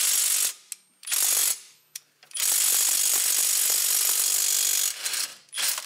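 Milwaukee cordless impact wrench hammering on a bolt at a car's front brake caliper and steering knuckle. It runs in four bursts: a short one, a shorter one about a second in, a long one of about two and a half seconds, and a brief one near the end.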